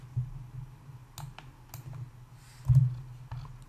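Scattered sharp clicks of a computer mouse and keyboard being worked, a few spaced seconds apart, over a steady low hum, with a dull thump just before 3 s.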